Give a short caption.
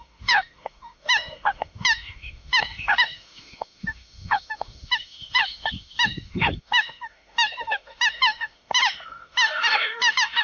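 Eurasian coots calling: many short, sharp, honking calls in rapid succession, several birds overlapping, the calls used to draw in a flock.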